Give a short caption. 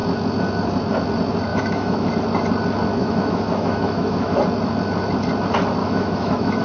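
Blomberg WNF9448 front-loading washing machine tumbling a wet load during its wash cycle: a steady motor hum with water and clothes sloshing in the drum and occasional light knocks.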